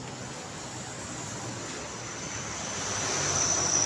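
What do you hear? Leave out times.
Road traffic at night: motorbikes and cars passing by on a city street in a steady wash of engine and tyre noise.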